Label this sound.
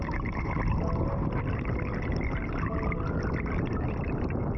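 water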